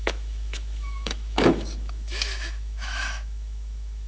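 Footsteps on a hard floor, then a door shutting with a thud, followed by two short rasping noises.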